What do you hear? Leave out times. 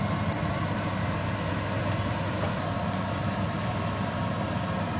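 Steady low mechanical hum, with faint scattered crackles from chicken pieces sizzling on an electric table grill.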